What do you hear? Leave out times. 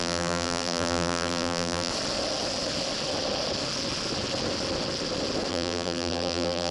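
Onboard sound of a motorcycle ridden at speed: the engine running steadily under heavy wind rush.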